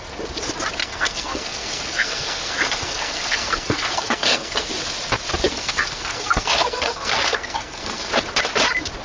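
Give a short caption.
Noodles sizzling as they are stir-fried in a large frying pan, with long chopsticks clacking and scraping against the pan as they lift and turn them.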